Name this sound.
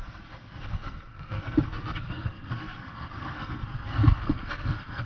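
wind noise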